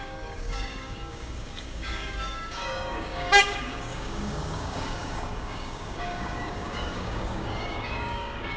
Halstraat, Den Haag. - City sounds
A very dense recording with many different sounds. Recorded walking from the Grote Halstraat to the Torenstraat.
21 November 2010, 14:00